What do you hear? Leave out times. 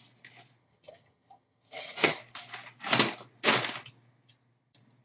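Crinkling and rustling of a McDonald's paper fry carton being handled and fries pushed into it, in several crackly bursts.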